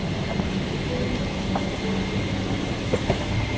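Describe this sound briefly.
Steady low hum of a parked Boeing 777-300ER's cabin ventilation, with a thin steady whine above it. A few faint clicks and short snatches of distant voices come through.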